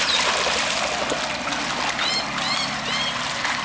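Water splashing and sloshing as hands sweep through shallow muddy floodwater. About two seconds in, a bird chirps several times in quick short calls.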